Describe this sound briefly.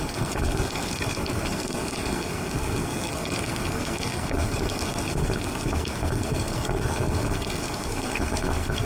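Underwater sound heard through a camera mounted on a speargun: a steady hiss with irregular low rushes of moving water and a few scattered sharp clicks.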